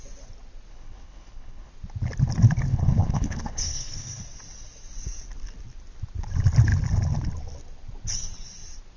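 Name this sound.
scuba regulator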